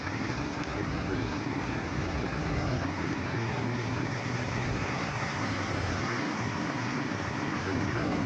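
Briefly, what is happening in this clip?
Brown floodwater rushing across a street in a steady, loud rush of water.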